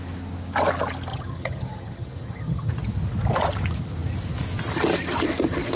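Irregular clicks, knocks and rustles of fishing tackle being handled, growing busier and louder in the second half, over a steady low hum.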